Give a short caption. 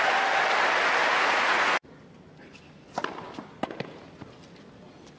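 Tennis rallies.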